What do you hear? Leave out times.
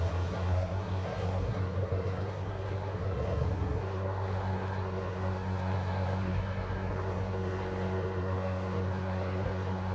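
Heavy diesel engine of a bulldozer running steadily under working load.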